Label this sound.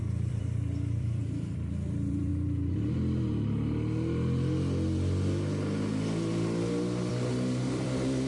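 motorcycle engine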